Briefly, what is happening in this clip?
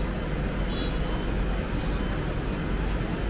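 Steady low rumble with a hiss above it from a parked Airbus A380's air systems.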